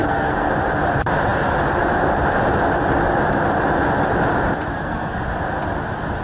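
Steady noise of a car being driven, engine and road noise blended with no distinct engine note. The level drops abruptly about four and a half seconds in.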